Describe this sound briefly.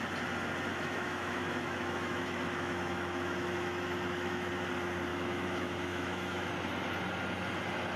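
New Holland tractor engine running under steady load while its PTO-driven self-loading forage wagon picks up cut grass. The sound is a continuous, even mechanical drone with a few held tones.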